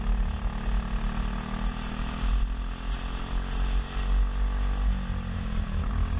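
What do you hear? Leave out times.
Briggs & Stratton LO206 single-cylinder four-stroke kart engine running at race pace, heard from onboard. Its pitch falls and climbs again a few times as the kart slows and accelerates.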